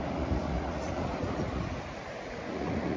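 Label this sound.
wind and surf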